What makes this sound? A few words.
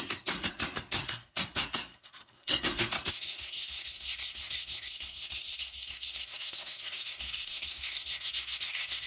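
hand sanding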